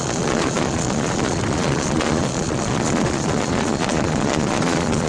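Loud, steady wind buffeting the microphone while riding a motorcycle, with vehicle noise mixed underneath.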